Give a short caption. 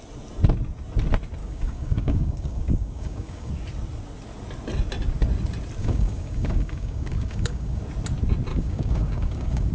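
A utensil stirring and scraping in a small metal saucepan on a portable gas stove, with an irregular low rumble and a few sharp taps on the pot.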